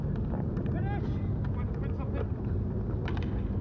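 Wind rumbling on the microphone at an outdoor field hockey match, with distant players' shouts about a second in and a few sharp clicks.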